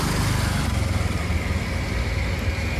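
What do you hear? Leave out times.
Motorcycle engines running along a narrow lane.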